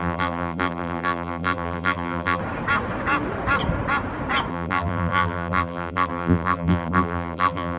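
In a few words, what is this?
goose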